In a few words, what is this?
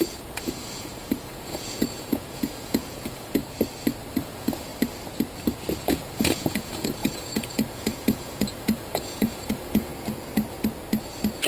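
oil pail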